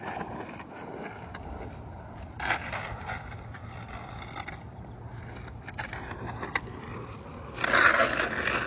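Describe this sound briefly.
Skateboard wheels rolling and scraping on a hard court surface as the board pivots off its nose and the wheels are dragged sideways through a carving arc.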